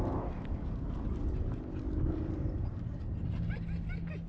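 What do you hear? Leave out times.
Steady engine drone over low rumbling noise.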